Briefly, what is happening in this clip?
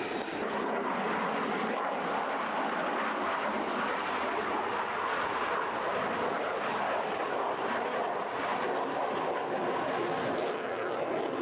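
Four-engine turboprop of an RAF C-130 Hercules flying past low, its propeller drone falling in pitch as it passes.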